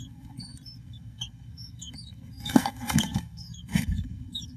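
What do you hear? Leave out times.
Bluebird nestlings begging in the nest box as a parent feeds them.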